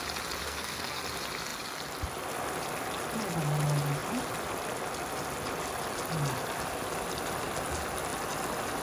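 Curry sizzling and simmering in a hot pan, a steady crackling hiss that cuts off suddenly near the end.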